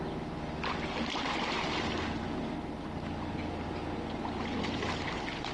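Splashing and sloshing of swimming-pool water as a child swims, with the loudest splash about a second in and a few small splashes near the end.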